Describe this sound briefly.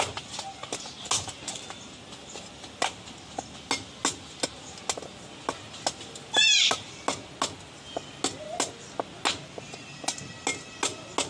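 A cleaver chopping into a sprouted palmyra palm seed on the ground, hacking it open.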